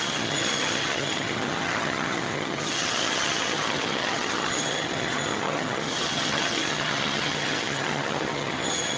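Cursal TRSI 8000 AP automatic push-feed crosscut saw with a 700mm blade cutting boards to length: steady loud machine noise, with a high squealing whine that comes and goes a few times as the blade runs through the cuts.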